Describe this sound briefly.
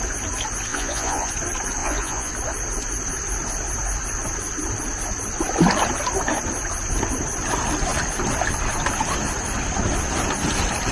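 Steady high-pitched insect chorus.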